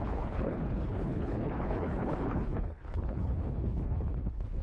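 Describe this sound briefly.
Loud, steady wind rushing over the camera microphone during a tandem parachute descent under an open canopy.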